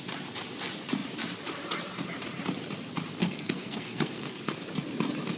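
Hooves of a young ridden horse striking dirt and grass at a brisk gait, a quick running patter of hoofbeats.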